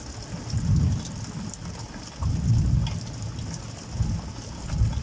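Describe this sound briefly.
Heavy rain falling steadily, a constant hiss with fine pattering.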